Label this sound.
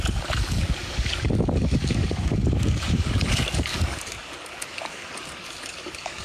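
wind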